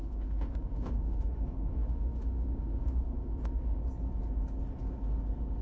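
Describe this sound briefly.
Inside a moving ICE-T electric train.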